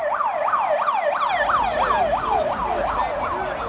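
Emergency vehicle siren in a fast repeating cycle, its pitch dropping quickly and jumping back up about three times a second, over a low traffic rumble.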